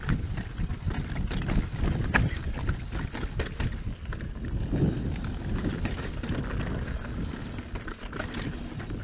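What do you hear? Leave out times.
Scott Genius full-suspension mountain bike riding down a dry, rocky dirt trail: tyres rolling over dirt and stones with a steady low rumble, and frequent short clicks and clatters from the bike as it bounces over rocks.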